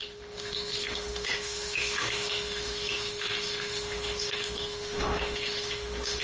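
White-bean fritters coated in breadcrumbs deep-frying in a small saucepan of hot oil: a steady sizzle with scattered pops and crackles, as a metal utensil turns them in the pan.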